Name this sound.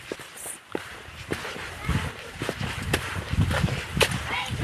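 footsteps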